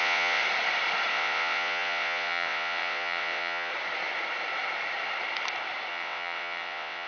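Train running noise on the rails, a steady hiss that fades away slowly, with a faint click about five and a half seconds in.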